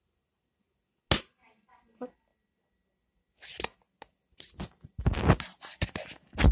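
A single sharp snap, then a phone handled up close, with fingers rubbing and knocking over its microphone in a dense run of rumbles and scrapes.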